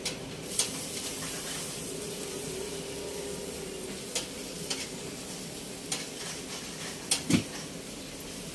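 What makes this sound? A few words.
tongs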